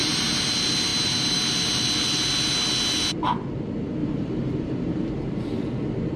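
Cordless drill spinning up with a rising whine and running at a steady pitch for about three and a half seconds as it cuts a hole through the back of a plastic dash cubby pocket, then stopping, followed by a single click.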